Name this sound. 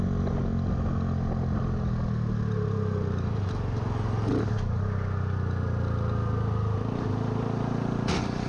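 motorcycle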